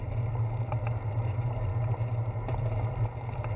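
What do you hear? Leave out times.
Loud, steady wind rumble on the microphone of a handlebar-mounted GoPro Hero 4 as a bicycle rides along, with the hiss of its tyres on wet pavement underneath.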